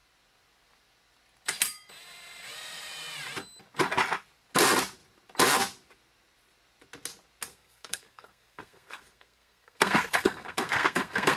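Drill with a 3¼-inch hole saw cutting a hole through the side of a plastic 5-gallon bucket. The drill starts about two seconds in with a whine rising in pitch, then runs in a few short bursts as the saw bites into the plastic, and the cutting gets steady and busy near the end.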